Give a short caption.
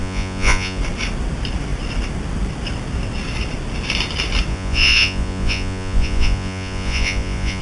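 Irregular short scraping strokes of a small hand scraper on porcelain mosaic floor tiles, clearing off leftover mortar residue.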